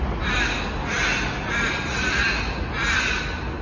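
A bird giving a run of about five harsh, repeated calls, over a steady low background rumble.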